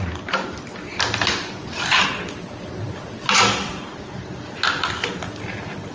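A small toy drum kit being tapped and handled with a drumstick: irregular sharp taps and clicks, the loudest about three and a half seconds in.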